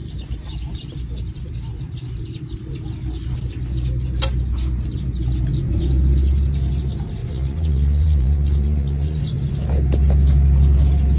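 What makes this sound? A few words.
engine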